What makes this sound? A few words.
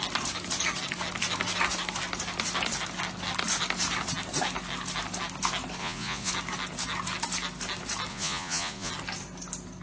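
spray bottle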